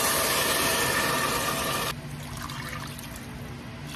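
Water poured from a cup into a hot pot of sautéed ground meat, hissing loudly for about two seconds, then a quieter pouring as the liquid goes in.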